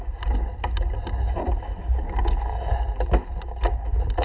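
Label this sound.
sailboat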